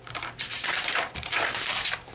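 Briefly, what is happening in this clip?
Paper pages of a spiral-bound notebook being turned, rustling in several swishes.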